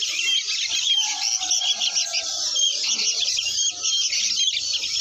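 Many caged songbirds chirping at once in a dense, continuous chorus of short, high twitters.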